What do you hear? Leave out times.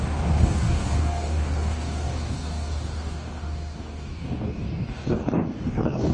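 Kintetsu 50000 series 'Shimakaze' electric express train approaching and passing, its wheels clattering over rail joints and points in repeated knocks.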